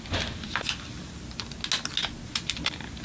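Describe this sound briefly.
Scattered light clicks and taps at irregular intervals as tape is pulled from a small plastic tape dispenser and pressed down with the fingers onto a folded paper strip.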